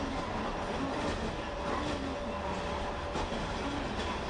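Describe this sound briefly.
Hankai Tramway Mo 351-type tram running on its nose-suspended (tsurikake) traction motors, with the motor growl and wheels on the rails heard from the front of the car.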